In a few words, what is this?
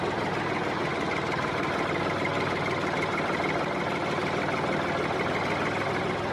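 engine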